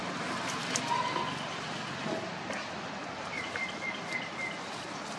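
Outdoor ambience of steady background noise with a small bird calling: a short note about a second in, then a quick run of five evenly spaced chirps about two thirds of the way through.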